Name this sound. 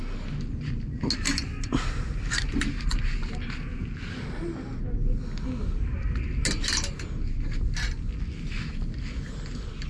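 clothes hangers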